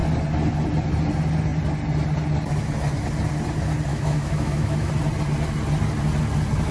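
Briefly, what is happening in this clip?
Dodge Challenger R/T's V8 engine idling with a steady, even low rumble.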